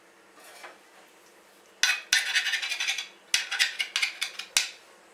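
A flat metal blade scraping and clinking on a steel plate as it shapes the edges of a sheet of hot sesame chikki. One scrape comes about one and a half seconds in, then a run of short scrapes and clicks with a sharp tick near the end.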